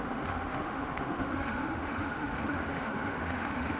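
Motorcycle engine running steadily at low speed, with light ticks and rattles from the bike over the rough dirt track.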